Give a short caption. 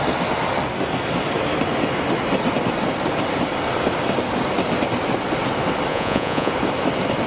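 Container freight wagons clattering over the rail joints in a quick, even rhythm.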